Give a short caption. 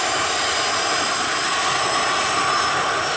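Armstrong Siddeley Viper turbojets of Jet Provost trainers running at taxi power: a loud, steady, high-pitched jet whine with several shrill tones that drift slowly in pitch over a rushing hiss.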